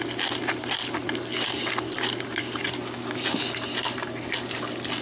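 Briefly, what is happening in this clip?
A person chewing and biting crunchy food.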